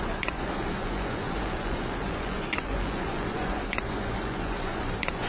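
Computer mouse clicking: five sharp single clicks spread irregularly over about six seconds, over faint steady hiss.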